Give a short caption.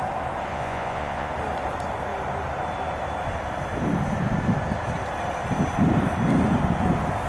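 Radio-controlled scale autogyro flying overhead, its small engine and propeller running with a steady drone under power.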